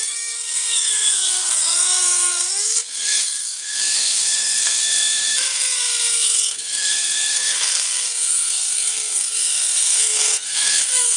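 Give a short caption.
Angle grinder with a cut-off disc cutting through a steel circular saw blade.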